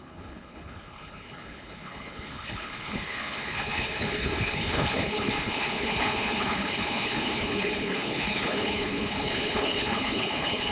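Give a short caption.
Two double-deck electric trains passing a platform one after the other. First an NSW TrainLink V-set intercity train builds to a loud steady pass with a whine of several pitches.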